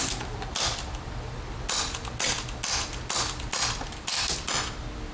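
HFC 1911 non-blowback gas airsoft pistol firing about ten shots, each a single sharp pop. The shots come unevenly, half a second to a second apart, with a gap of about a second after the second shot.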